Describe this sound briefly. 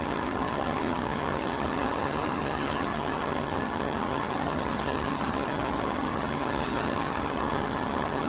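Electric wood lathe running steadily while a cricket bat's handle spins in it and is turned.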